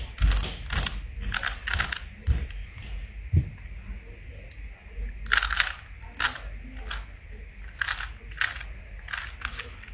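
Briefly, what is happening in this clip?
Plastic layers of a 3x3 Rubik's Cube being turned by hand in quick runs of moves, clicking and clacking in irregular clusters with short pauses between them.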